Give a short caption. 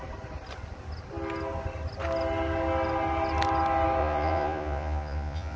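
Approaching Union Pacific GE C44ACM locomotive's air horn, a chord of several notes.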